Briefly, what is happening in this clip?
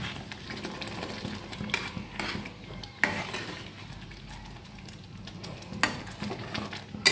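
Metal ladle stirring thick curry gravy in a stainless steel kadai, scraping and knocking against the pan now and then.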